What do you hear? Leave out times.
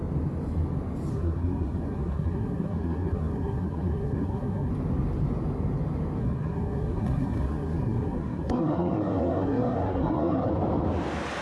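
A paper takeaway bag crinkling briefly.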